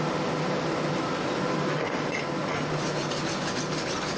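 A few short knocks as a stainless-steel wire brush is taken up, then about three seconds in rapid back-and-forth scrubbing of the bristles on a steel plate, cleaning the metal for TIG welding.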